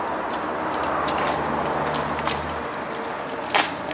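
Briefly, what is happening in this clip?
Metal clicking and rattling from the saw chain and a small tool as the chain is handled and fitted on a Shindaiwa chainsaw's bar with the engine off, many separate clinks over a steady background hiss.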